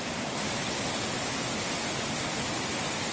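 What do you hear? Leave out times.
River water spilling over a stepped stone weir and rushing across the rocks below: a loud, steady rush of falling water.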